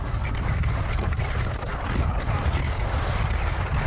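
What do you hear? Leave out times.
Crunching, crackling footsteps on rough ground.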